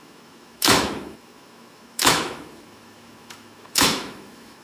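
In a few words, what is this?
compound bow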